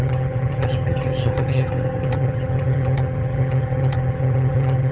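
A steady low electrical hum with a few fainter steady tones above it. About ten sharp, irregular computer mouse clicks sound over it as a selection is clicked out point by point.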